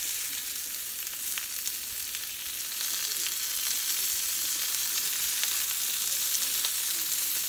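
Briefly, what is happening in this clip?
Yakiniku meat sizzling in a pan on a portable camp gas burner.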